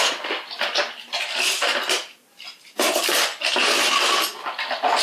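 Toy trains clattering and knocking together as they are handled and moved about, in irregular bursts with a short pause about two and a half seconds in.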